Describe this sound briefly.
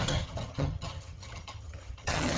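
Handling noise.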